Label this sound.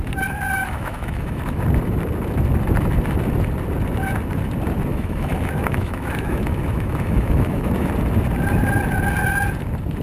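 bicycle ride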